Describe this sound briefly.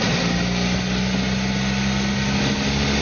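Motorcycle engine pulling away from low revs and accelerating through the gears. Its pitch rises in each gear and falls back at each of several gear changes.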